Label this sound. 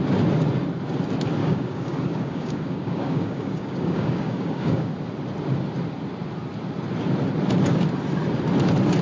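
wind and rain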